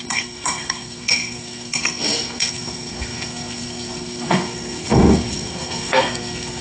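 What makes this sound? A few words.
fork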